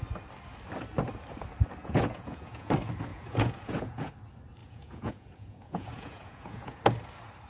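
Metal-framed folding camp table being unfolded: a string of irregular clicks and clacks from the frame and legs, the sharpest about six and a half seconds in.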